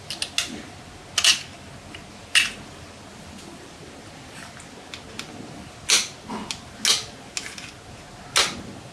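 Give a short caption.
Snap-off craft knife blade scraped and struck against the metal fins of a spark Beyblade, a series of short, sharp metallic clicks at irregular intervals.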